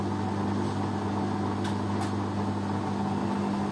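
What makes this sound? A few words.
washing machine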